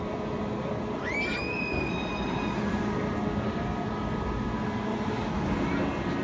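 Swinging pirate ship amusement ride in motion: a steady rumble of the ride. A little over half a second in, a single high-pitched squeal rises in and is held for about a second and a half.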